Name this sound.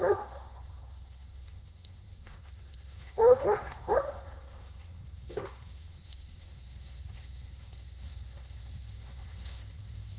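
dog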